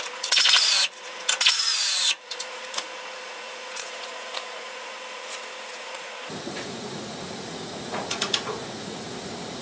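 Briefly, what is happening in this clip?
Hand tools on the steel front-suspension parts of a 1963 Chevy C10: a few loud squeaky metal scrapes as a lower control arm is worked into its frame mount.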